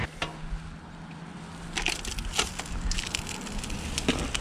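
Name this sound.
aluminium foil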